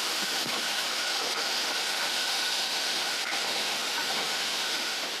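Matchstick-cut potatoes (aloo bhaja) frying in oil in a pot, a steady sizzle, stirred with a wooden spatula that taps against the pot a few times.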